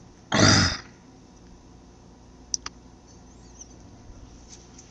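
A man's heavy breath out close to the microphone, about half a second long, followed near the middle by two faint clicks.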